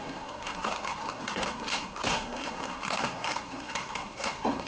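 Plastic Rubik's cube being turned fast in the hands, its layers clicking and clacking in quick, irregular runs, with one louder clack about two seconds in.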